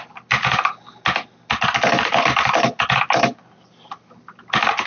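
Incredibly loud computer keyboard typing: rapid runs of keystrokes, with a pause of about a second near the end before the typing starts again.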